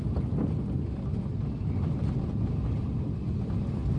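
Steady low rumble of a vehicle driving on a paved road, heard from inside the cab: engine and tyre noise, with a brief knock about half a second in.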